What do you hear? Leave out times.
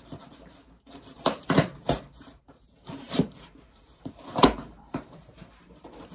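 Large hunting knife slicing through packing tape on a cardboard box, with scraping and rustling of the cardboard and a few sharp cracks and rips as the flaps are pulled open.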